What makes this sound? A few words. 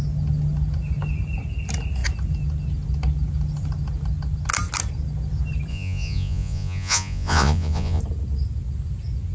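craft tools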